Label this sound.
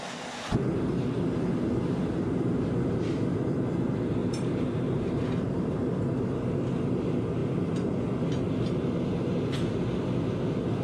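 power hammer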